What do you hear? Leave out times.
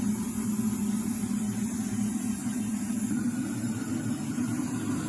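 Fighter jet engine noise.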